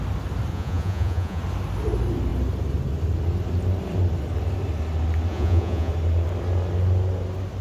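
A vehicle engine idling: a steady low rumble.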